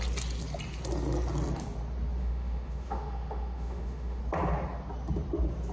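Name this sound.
faucet water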